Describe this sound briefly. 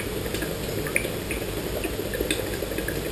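Oxygen flowing through the water of a wall-mounted oxygen humidifier bottle, bubbling steadily with many small scattered pops and ticks.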